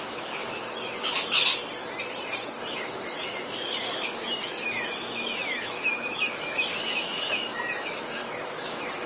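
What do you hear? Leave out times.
Small songbirds chirping and calling on and off, many short quick downward-sweeping chirps, over a faint steady hum.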